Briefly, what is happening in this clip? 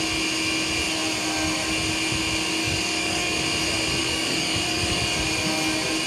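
Steady machine hum of a powered-on CNC lathe standing with its spindle stopped. It has a fixed low tone, several high whines and an uneven low rumble underneath.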